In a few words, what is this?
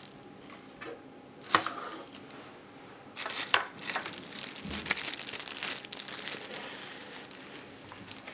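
plastic bag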